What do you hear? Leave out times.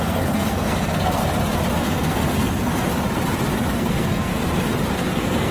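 Kubota DC-105X combine harvester running steadily at work: a deep, even diesel engine hum under a dense mechanical din.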